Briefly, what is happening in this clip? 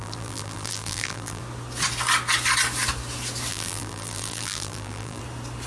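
A cat moving inside a cardboard box.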